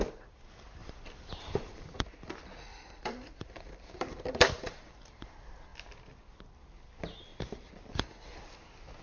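A cardboard shoe box being opened and handled: scattered knocks, taps and scrapes, with one louder knock about halfway through.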